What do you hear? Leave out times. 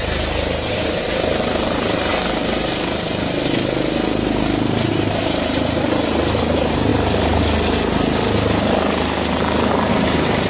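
Air ambulance helicopter taking off.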